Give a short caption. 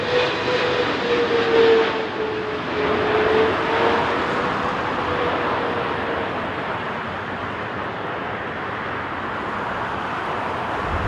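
Boeing 777-300ER airliner's jet engines on final approach, passing low overhead.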